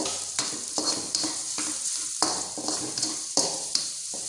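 Egg, chilli, garlic, shallots and sliced meatballs sizzling in hot oil in a wok, with a spatula scraping and knocking against the pan about two to three times a second as they are stir-fried.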